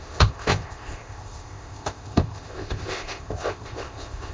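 Handling sounds as watches on fabric straps are placed in a canvas tool roll: a few sharp clicks and taps, two close together near the start and another about two and a half seconds in, with lighter ticks and soft rustling between.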